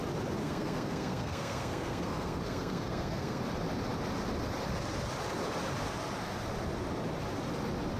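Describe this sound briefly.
Class IV whitewater rapids rushing, loud and steady, heard up close from a packraft running them.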